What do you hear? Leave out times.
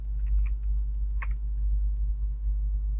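Computer keyboard keys clicking in short, irregular strokes as a search is typed and edited, over a steady low hum.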